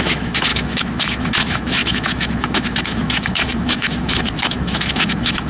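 US $1 and $5 paper bills being handled and flipped through one by one: a run of soft, irregular crisp ticks and rustles of paper.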